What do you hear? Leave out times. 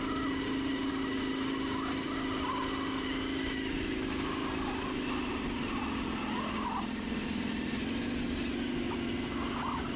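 RC car's motor and drivetrain whining steadily as it drives, the pitch stepping down a couple of times as the speed changes.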